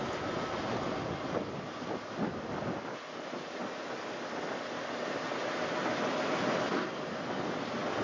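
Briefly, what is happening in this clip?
Heavy diesel semi-truck engine idling close by: a loud, steady running noise with a low hum.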